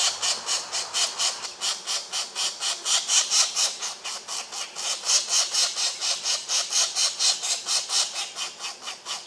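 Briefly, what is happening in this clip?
Pileated woodpecker nestlings begging at the nest hole as an adult comes to feed them. There are two short bursts of rapid pitched calling.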